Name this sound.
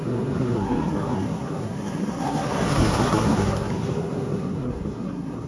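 roller coaster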